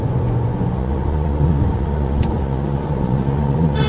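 Steady low road and engine rumble of a car driving through a road tunnel, heard from inside the cabin. A faint tick sounds about halfway through, and a brief higher-pitched sound comes just before the end.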